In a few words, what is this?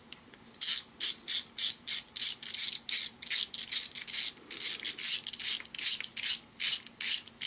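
screwdriver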